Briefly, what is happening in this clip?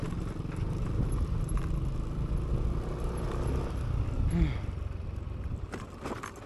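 Motorcycle engine running steadily while riding.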